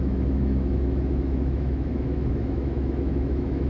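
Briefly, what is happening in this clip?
Steady engine and road noise of a vehicle travelling along a highway, with a low hum throughout.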